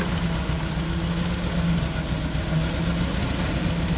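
Petrol engine of a ride-on miniature train locomotive running steadily with a constant low hum.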